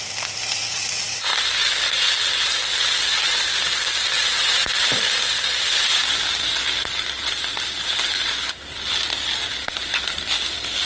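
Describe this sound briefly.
Shiitake mushrooms and diced onion sizzling as they fry in a non-stick wok, stirred with a silicone spatula that gives a few light clicks against the pan.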